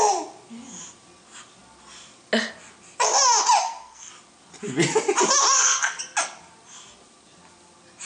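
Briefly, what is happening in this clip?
Baby laughing in several short, high-pitched bursts of giggles, with quiet pauses between them.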